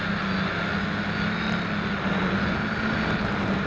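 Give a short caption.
SK450KK2 quadcopter's electric motors and propellers whining, heard through a camera mounted on the quad's underside, the pitch rising and falling with the throttle.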